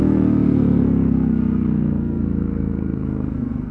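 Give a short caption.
Triumph Scrambler 1200's parallel-twin engine under way, rising and falling in pitch as it pulls and eases off.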